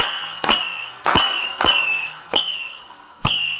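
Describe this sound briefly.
A 100-shot Saturn missile battery firing.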